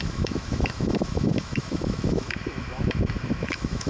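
Wind buffeting the microphone in irregular gusts, with brief high chirps scattered through.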